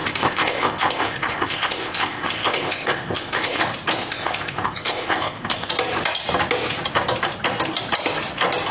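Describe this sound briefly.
Hand wrench working a bearing bolt loose on the steel frame of a snowblower's track drive: a steady run of rapid metallic clicks and clinks.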